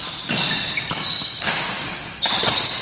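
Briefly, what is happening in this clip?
Badminton rally.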